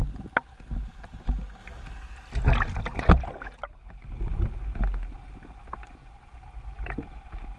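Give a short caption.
Underwater camera recording.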